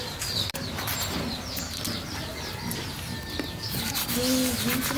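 Background birds calling: small birds chirping throughout, and from near the end a run of low repeated calls.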